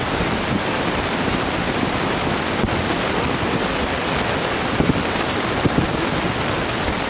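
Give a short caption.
Steady rushing noise of surf and wind.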